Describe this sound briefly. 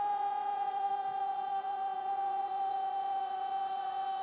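A Spanish-language football commentator's drawn-out goal call.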